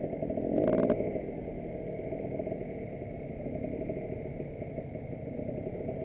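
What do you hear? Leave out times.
Enduro motorcycle engine heard from on the bike.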